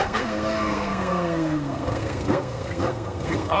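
Motorcycle engines running in a group ride, one engine's pitch dropping steadily over the first two and a half seconds as its revs fall, over a constant rumble of road and wind noise.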